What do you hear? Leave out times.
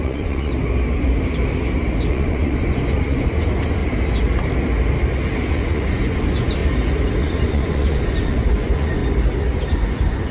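Outdoor ambience: wind rumbling on the microphone, with a thin, steady high-pitched insect drone.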